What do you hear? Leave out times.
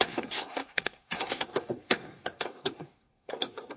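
Rapid metallic clicking and tapping of a wrench working the union nut of a new brake hose as it is tightened. The clicks come in short bursts.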